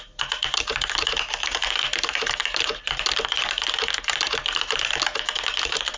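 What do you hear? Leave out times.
Continuous typing on a Tecware Phantom 96 mechanical keyboard with Outemu Red linear switches: rapid keystroke clacks with a pronounced metallic ping.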